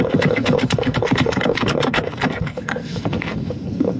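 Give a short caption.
Tools clicking, knocking and scraping on the fittings as the bolts holding a boat's anchor windlass are worked loose.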